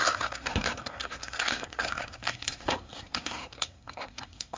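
Plastic blister pack of a die-cast toy car crinkling and tearing as it is broken open: a quick run of sharp crackles and clicks that thins out near the end as the car comes free.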